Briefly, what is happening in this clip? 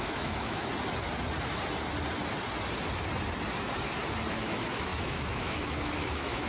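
Artificial waterfall cascading down a tiered rock wall into a pool: a steady rush of falling water.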